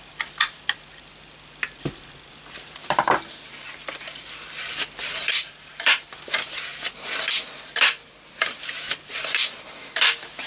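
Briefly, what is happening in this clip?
Scattered metal clicks and knocks from a Setra pump-up air rifle being handled and put back together, with a screwdriver working a screw in the wooden stock.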